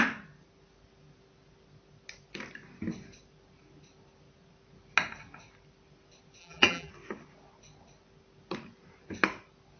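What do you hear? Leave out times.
Metal spoon clinking against a mixing bowl while stirring oil into flour.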